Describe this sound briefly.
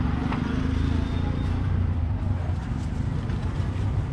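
A vehicle engine running with a steady low hum amid market background noise, with a few scattered clicks and knocks.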